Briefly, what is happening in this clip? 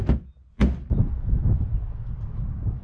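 A run of knocks and clattering handling sounds.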